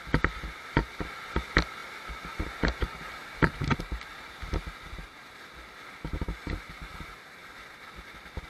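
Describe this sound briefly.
Whitewater rapids rushing around an inflatable raft, with frequent irregular thuds, knocks and splashes.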